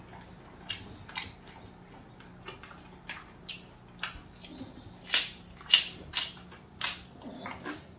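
Crunching and chewing of crispy fried chicken close to the microphone: a string of short crisp bites, thickest and loudest about four and a half to six and a half seconds in.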